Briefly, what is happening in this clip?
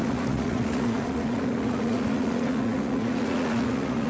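Steady low hum of the docked ferry MV Salish Orca's engines, with wind noise on the microphone.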